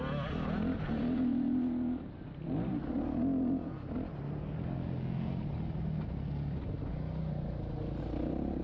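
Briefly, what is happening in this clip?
Yamaha YZ motocross bike engine heard close up from on board, revving up and easing off over and over as it rides round a dirt track, with short drops where the throttle is closed.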